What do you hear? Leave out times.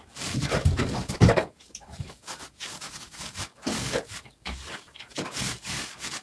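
Paint roller on an extension pole rolling paint onto a wall, rubbing in uneven back-and-forth strokes.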